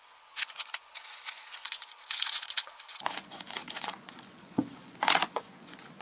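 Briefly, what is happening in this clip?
A small plastic packet of Calbee Pro Yakyu Chips baseball cards being crinkled and torn open by hand.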